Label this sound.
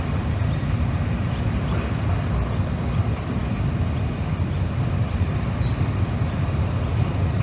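diesel locomotive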